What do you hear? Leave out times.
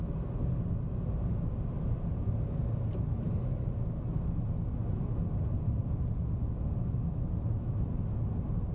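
Steady engine and road noise of a Vauxhall Agila driving along, heard from inside the car's cabin.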